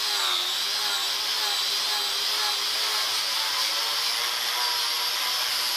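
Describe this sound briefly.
Angle grinder with a Norton Rapid Strip abrasive wheel running continuously against a rusty cast iron lathe faceplate, stripping the rust with a steady hiss. The motor pitch sags and recovers over and over as the wheel is pressed onto the iron.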